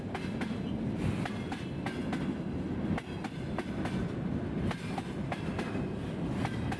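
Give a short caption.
Railway tank cars of a freight train rolling past close by: a steady loud rumble with the wheels clattering over the rail joints in repeated clicks.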